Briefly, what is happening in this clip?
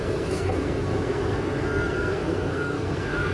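Steady low rumble and hum of a large store's background.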